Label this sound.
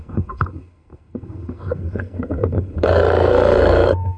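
airsoft gun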